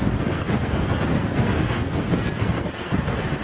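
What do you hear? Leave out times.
Wind buffeting the microphone: a loud, unsteady rushing noise.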